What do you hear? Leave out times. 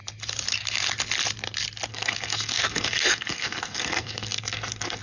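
Foil baseball card pack wrapper being torn open and crinkled by hand: a quiet start.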